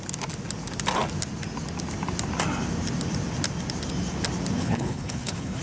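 Plastic clicks and rattles of a small FPV video monitor being handled and adjusted on its mount atop a radio-control transmitter, over a steady low rumble that drops away suddenly near the end.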